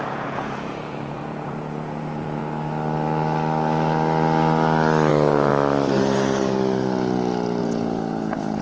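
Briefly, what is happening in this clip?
Suzuki Smash underbone motorcycles, small single-cylinder four-strokes, run hard down the highway and pass close by. Their engine note climbs as they approach at speed and drops as they go past.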